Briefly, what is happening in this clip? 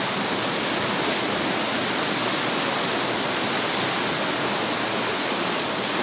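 Choppy sea and breaking surf rushing steadily, with wind.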